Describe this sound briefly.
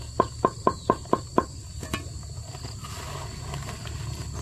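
Insects calling steadily in the background, with a few scattered knocks and a brief rustle.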